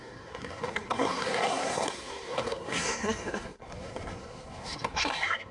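Skateboard wheels rolling on concrete, with two sharp board impacts, one about a second in and one about two and a half seconds in.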